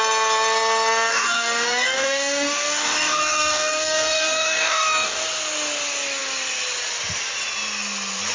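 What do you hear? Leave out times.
Electric plunge router running and cutting a profile into a hardwood frame, its motor whine sagging and rising as the bit takes and sheds load.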